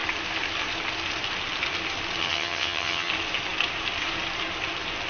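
Sliced vegetables and chicken sizzling in hot oil in a frying pan: a steady crackling hiss with scattered small pops.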